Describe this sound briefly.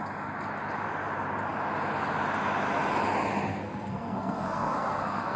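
Road traffic.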